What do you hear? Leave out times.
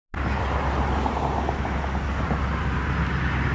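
Metra commuter train approaching and passing close by, cab car leading its stainless-steel bilevel gallery cars: a steady low rumble that grows louder as the train nears.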